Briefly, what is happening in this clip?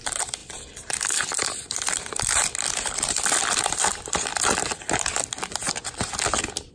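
The paper wrapper of a 2020 Topps Gypsy Queen baseball card pack being torn open and crinkled by hand.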